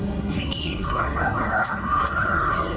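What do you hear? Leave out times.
Chickens calling.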